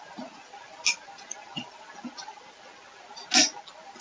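A few small, sharp clicks of a blue plastic opening tool prying at the internal parts of an opened Nokia Lumia 930: a faint click about a second in, a louder click near the end, then a soft one just after.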